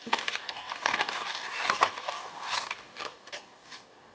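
Foil-and-plastic slime pouch crinkling and crackling as it is handled, with a couple of sharp clicks.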